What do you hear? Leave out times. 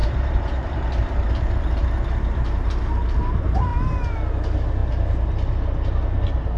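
Mack R-series truck's Maxidyne V8 diesel idling steadily with a deep, even rumble.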